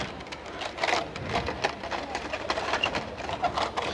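Plastic blister packs of die-cast toy cars clicking and crinkling irregularly as they are handled and pushed aside on a store peg.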